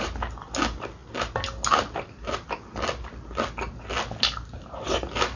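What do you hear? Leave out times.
Close-miked mouth sounds of eating spicy cold buckwheat noodles (kimchi bibim-naengmyeon).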